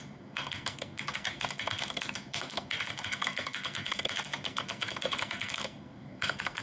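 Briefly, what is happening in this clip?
Typing on an Armaggeddon MKA-5R mechanical keyboard with blue switches.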